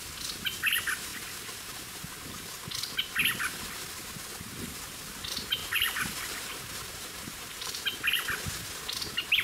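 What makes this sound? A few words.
bulbul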